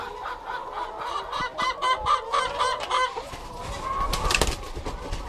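A flock of laying hens clucking in quick, overlapping calls, with a sharp knock about four and a half seconds in and low thumps near the end.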